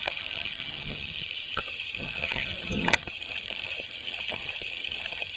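Steady high-pitched buzzing drone of a tropical insect chorus, with scattered knocks and a louder thump about three seconds in.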